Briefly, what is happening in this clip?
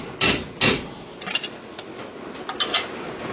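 Hammer blows on a steel punch dishing (flaring) the vent holes of a thin stainless steel sheet-metal panel.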